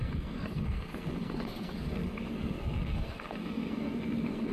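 Mountain bike rolling fast down a gravel track: a steady rumble of tyres over the surface with scattered clicks and rattles over bumps, and wind rushing on the bike-mounted camera's microphone. A low steady hum comes in near the end.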